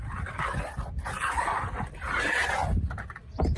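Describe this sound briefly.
Steel trowel scraping and smoothing wet concrete in a mold, in a run of rasping strokes.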